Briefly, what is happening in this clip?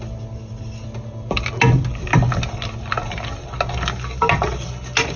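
Cashews, raisins and almonds frying in ghee in a stainless steel pressure cooker, with a light sizzle, while a wooden spatula stirs them. The spatula scrapes and knocks against the steel pot several times.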